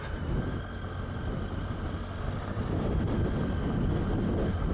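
Triumph Tiger 800's three-cylinder engine running steadily as the motorcycle rides along a gravel track, with tyre and gravel noise and wind buffeting the microphone.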